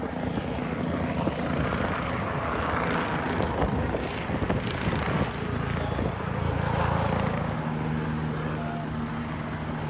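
Helicopter flying low past, its rotor beating fast and steadily over a constant engine hum.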